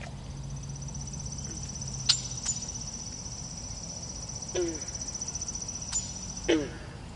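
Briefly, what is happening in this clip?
Pond ambience among reeds, with frogs and birds calling.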